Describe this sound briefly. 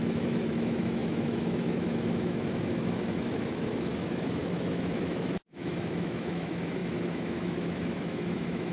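Steady hum of running industrial machinery, a few low steady tones over an even noise.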